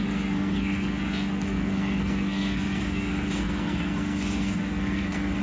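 Subway car running, heard from inside: a steady rumble of the moving train with a constant low hum, and a few faint light rattles about midway.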